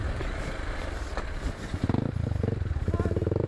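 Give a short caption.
Hero Xpulse 200 4V's single-cylinder engine running and revving up and down as the bike is ridden off-road.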